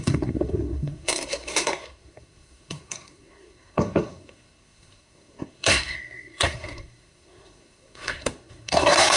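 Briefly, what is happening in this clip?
Nespresso Lattissima Pro capsule machine pumping water into a glass jug. After a few knocks and clicks.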